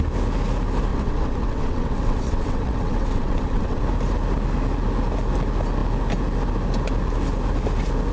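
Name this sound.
truck engine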